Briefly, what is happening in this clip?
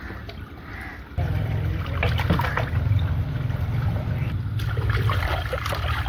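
Water from a garden hose pouring and splashing into a clay bowl as raw chicken pieces are rinsed and swished by hand.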